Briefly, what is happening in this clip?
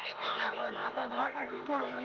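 A crowd of people talking over one another, with many voices overlapping in steady chatter.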